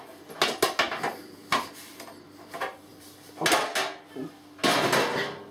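Metal clinks and knocks from handling a microwave oven's sheet-metal casing and parts: a string of separate sharp hits about a second apart, a cluster near three and a half seconds in, and a longer clatter about four and a half seconds in.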